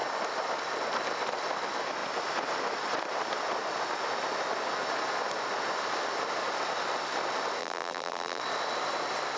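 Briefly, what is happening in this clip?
Motorcycle ride at steady road speed: wind rushing over the microphone, with the bike's engine running evenly underneath.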